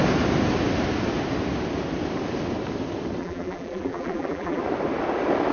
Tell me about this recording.
Waves sound, On the beach, Zoom H2n MS+XY +Spatial Audio